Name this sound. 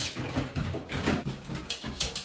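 dog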